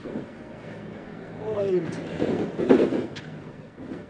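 A man speaking in short phrases: film dialogue, loudest near the end.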